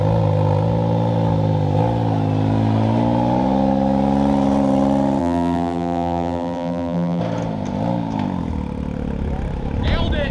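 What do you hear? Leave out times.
Off-road race vehicle engines idling and revving as the cars move past, with a person talking loudly over them for much of the time.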